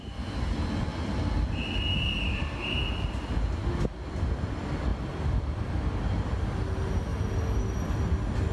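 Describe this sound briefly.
A train running at the station: a steady low rumble under a low hum.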